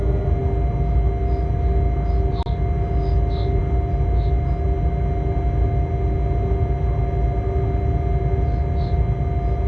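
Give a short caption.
Locomotive running along the track, heard from the cab.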